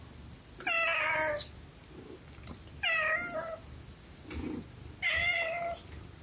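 A domestic cat meowing three times, about two seconds apart, each meow short and falling in pitch.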